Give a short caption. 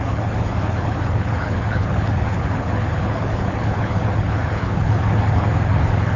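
Outdoor ambience.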